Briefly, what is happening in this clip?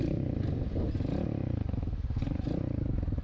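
Coolster QG-214 125cc pit bike's single-cylinder four-stroke engine running under way, its pitch rising and falling several times as the throttle is opened and closed.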